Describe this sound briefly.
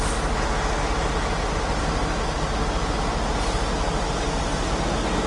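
Semi-truck diesel engine running at low speed, heard from inside the cab as the tractor-trailer backs slowly.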